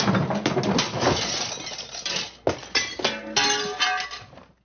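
A crash of breaking glass: a run of shattering impacts and clattering over several seconds, with a few ringing pitched tones near the end, cutting off abruptly.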